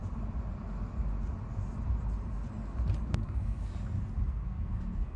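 Steady low rumble of road and engine noise inside a moving car's cabin, with a single brief click a little past halfway.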